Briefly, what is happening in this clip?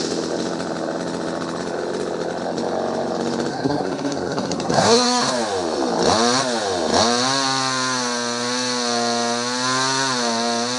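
Two-stroke top-handle chainsaw running at high revs while cutting through tree branches, its pitch wavering under load. Several times the engine drops in pitch and revs back up.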